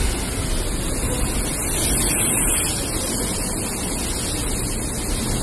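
Storm-force gale and heavy breaking sea: a steady roar of wind and surf.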